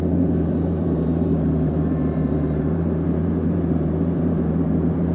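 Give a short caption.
TYM T474 compact tractor's diesel engine running steadily at working speed.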